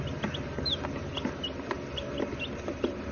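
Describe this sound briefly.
One-week-old White Leghorn chicks peeping continually: many short, high chirps overlapping in quick succession, over a steady low hum.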